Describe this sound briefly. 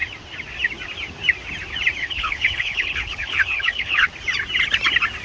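A flock of young broiler (meat) chickens peeping without a break, many short, high, falling chirps overlapping.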